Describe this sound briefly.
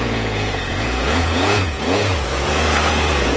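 Triumph Explorer XCa's three-cylinder engine under way at low speed on a rough dirt trail.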